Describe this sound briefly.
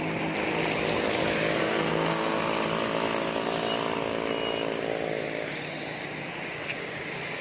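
Motor traffic passing on a rain-wet road.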